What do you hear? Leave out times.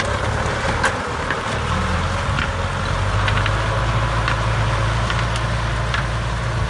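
Kubota M6040SU tractor's diesel engine running steadily under load while pulling a disc plough through dry soil, with scattered sharp clicks at irregular intervals.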